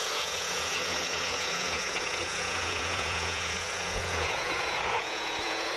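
Aesculap surgical power handpiece switched on and driving a reamer into femoral bone through the box-preparation guide block: a loud, steady high-pitched whir with grinding of the cutter on bone, its pitch shifting slightly about five seconds in.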